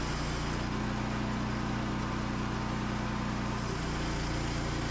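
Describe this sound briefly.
Frontier OS27 portable bandsaw mill running steadily on its small petrol engine while the blade cuts along an ash log. The engine note shifts in pitch a few times as the load changes.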